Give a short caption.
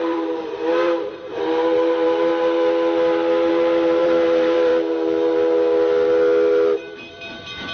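Narrow-gauge steam locomotive's whistle sounding a chord in two long blasts with a short break between them. After a cut, a narrow-gauge steam locomotive works toward the listener with a steady run of quick exhaust chuffs.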